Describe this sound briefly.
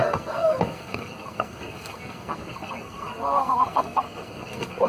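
Backyard roosters, Thai gamefowl, crowing.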